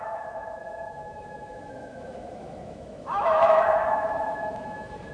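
Eerie horror-intro sound: two long, shrill cries held on several pitches at once. The second begins about three seconds in and is louder.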